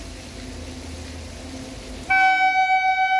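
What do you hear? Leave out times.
Heavy rain hissing steadily.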